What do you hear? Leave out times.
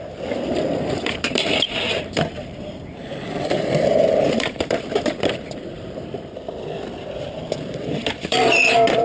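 Skateboard wheels rolling over concrete, broken by frequent sharp clacks of boards popping, landing and crossing cracks.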